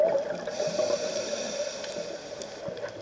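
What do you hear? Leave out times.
Scuba diver breathing through a regulator underwater, four slow breaths. Each breath is a short hiss of inhalation through the regulator.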